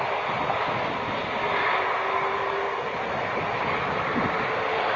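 Jet engines of an Airbus A350-900, Rolls-Royce Trent XWBs, running steadily with an even rushing noise.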